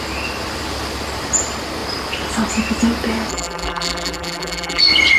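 A recorded blue jay call played through a smartphone's small speaker: one short, harsh call near the end, with a few faint high chirps a couple of seconds earlier.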